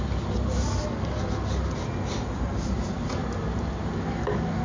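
Oil pastel being stroked across drawing paper: faint, scratchy colouring strokes, with one sharp click near the end.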